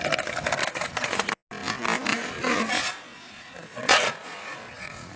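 Skateboard wheels rattling over paving, then about four seconds in a single sharp clack as the board lands off a concrete curb.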